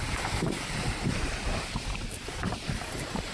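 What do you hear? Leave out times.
Wind blowing across the microphone on a moving ship's open deck, over a steady low rumble, with a few footsteps on the deck.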